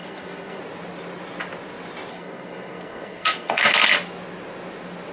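Fly-tying tools and materials being handled at the vise: one sharp click about three seconds in, then half a second of quick clattering, crackly noise, over a faint steady hum.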